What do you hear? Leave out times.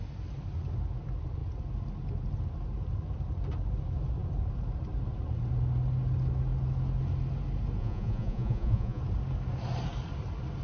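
Car interior while driving on a rain-wet road: a steady low rumble of engine and tyres with tyre hiss.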